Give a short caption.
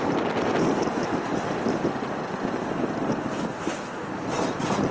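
Tram running along its tracks.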